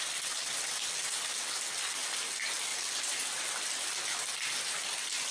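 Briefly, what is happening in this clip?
Steady soft rain.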